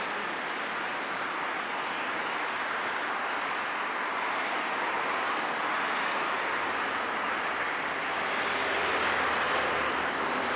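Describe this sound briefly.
Boeing 737-800's CFM56-7B jet engines running at low power as the airliner rolls out on the runway after landing.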